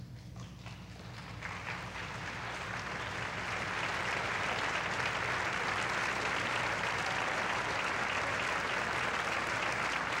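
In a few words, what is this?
audience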